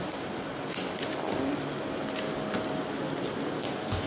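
Handling of a cardboard crayon box: light rustling with a few small sharp clicks, the loudest about a second in.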